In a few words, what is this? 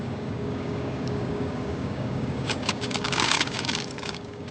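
plastic bag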